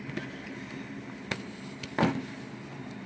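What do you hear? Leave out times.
Plastic Blu-ray case being handled and shut.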